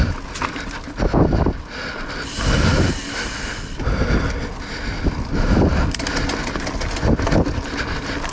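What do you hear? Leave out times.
Mountain bike riding fast along a dirt singletrack, heard from a bike- or rider-mounted camera: a rushing of tyres and wind on the microphone, broken by irregular thumps and knocks as the bike hits bumps and roots.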